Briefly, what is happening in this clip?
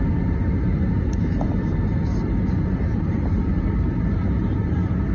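Airbus A320's IAE V2527-A5 turbofan engines at reduced (flex) takeoff thrust, heard from the cabin over the wing. A loud, steady rumble runs throughout, with a high engine whine held at a constant pitch.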